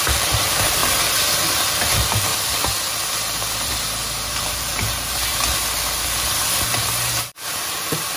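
Sliced chicken breast sizzling in oil and soy sauce in a nonstick frying pan, stirred with a wooden spatula that scrapes and taps lightly against the pan. The sound drops out for an instant about seven seconds in.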